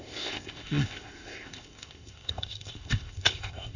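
A person chewing and biting food up close, with small clicky mouth sounds and a short low thump about a second in. A low steady rumble comes in about halfway through.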